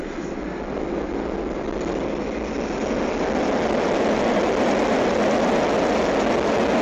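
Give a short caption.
Boeing 737's jet engines in reverse thrust on the landing rollout.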